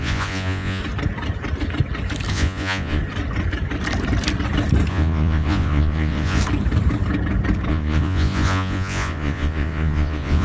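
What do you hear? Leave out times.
An outrigger fishing boat's engine idling steadily, with irregular short knocks over it.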